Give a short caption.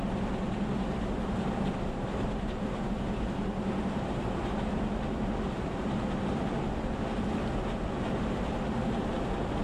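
Inside a Scania coach bus cruising at highway speed.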